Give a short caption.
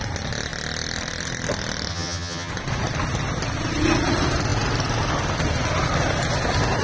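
Road traffic heard from a moving vehicle: motorcycle and rickshaw engines running under a steady rush of tyre and wind noise.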